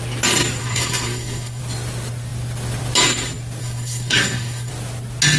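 Metal tools and engine parts clinking against each other as they are handled: four sharp clanks with brief ringing, spaced a second or more apart, over a steady low hum.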